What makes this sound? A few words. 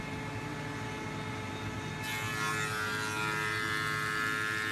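shaper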